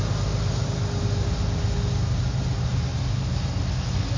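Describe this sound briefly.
Diesel locomotives of a slow CSX intermodal freight train running as the train passes: a steady, low rumble with no break.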